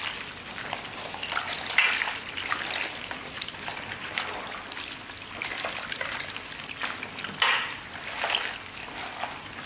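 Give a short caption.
Liquid sloshing and splashing in a large stainless steel basin as gloved hands stir chopped green onions and young radish greens through it, in irregular bursts.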